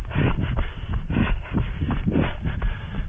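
A runner's footfalls on a dirt and gravel track, picked up through a head-mounted camera as a steady rhythm of low thuds, about two to three a second, over a constant low rumble.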